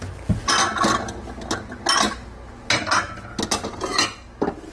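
Plates clinking and knocking together as one is taken down from a stack in a kitchen cabinet: a string of short, sharp clinks, about eight over four seconds.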